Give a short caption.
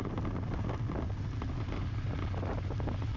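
Wind buffeting the microphone of a moving vehicle, with the vehicle's road rumble underneath: a steady low rumble, with a few brief hissy swells.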